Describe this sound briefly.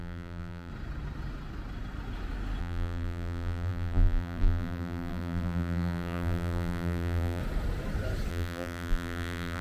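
Street traffic ambience.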